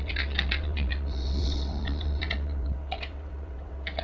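Typing on a computer keyboard: quick runs of soft key clicks, faint, over a low steady hum.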